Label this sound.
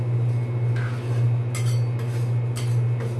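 spatula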